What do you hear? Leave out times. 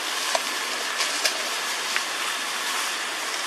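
Steady outdoor forest hiss with scattered short crackles, like dry leaves being stepped on, a handful of times.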